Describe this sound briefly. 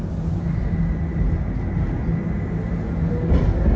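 Tram running on its rails, heard from inside: a steady low rumble.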